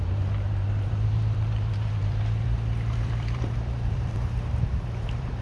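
Car driving slowly, heard from inside the cabin: a steady low engine hum with road noise from the tyres.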